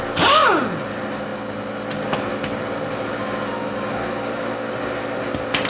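Pneumatic impact wrench run in one short burst on the wheel's lug nuts about half a second in, falling in pitch as it winds down. A few light metal clinks follow.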